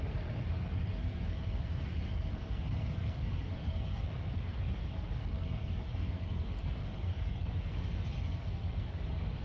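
Steady low outdoor rumble with hiss and a faint steady high tone, unchanging throughout.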